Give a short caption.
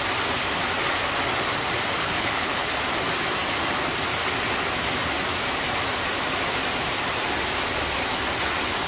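A steady, even hiss with no distinct events, like rushing water or constant background noise.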